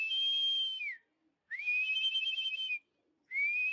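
Three long, level whistles, each about a second long, the first and last ending with a downward slide, with short pauses between them.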